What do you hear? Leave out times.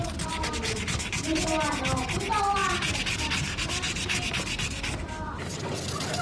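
A small part of a model excavator being sanded by hand: quick, scratchy back-and-forth rubbing strokes. A brief hiss of running water and brushing comes just before the sanding starts.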